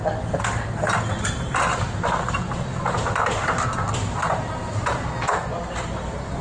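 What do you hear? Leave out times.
Irregular light clicks and knocks from sheet-metal box-type fluorescent fixture housings being handled and fitted together, over a steady low hum.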